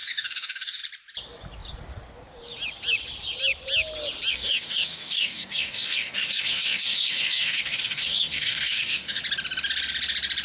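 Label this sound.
songbird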